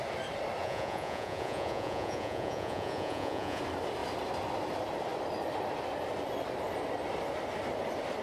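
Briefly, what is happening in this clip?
Freight train of covered sliding-wall wagons rolling past, a steady noise of steel wheels on the rails.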